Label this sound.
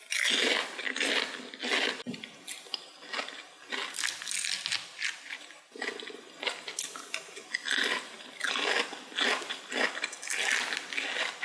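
food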